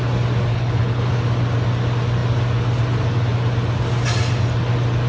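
Steady low hum with an even hiss from running workshop equipment, and a brief light scrape about three and a half seconds in as a steel disc is handled on the stack.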